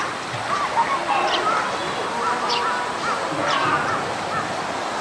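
Birds calling: a quick run of short, repeated chirps and a few brief high calls.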